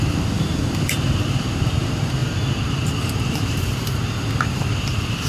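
Steady outdoor background noise, a low rumble with a faint high steady hum over it, broken by a few short sharp clicks, the clearest about half a second in.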